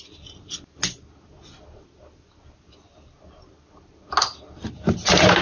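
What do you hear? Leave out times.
Thin steel blade blank and brass handle fitting handled and set down on a wooden workbench: a few light clicks and knocks.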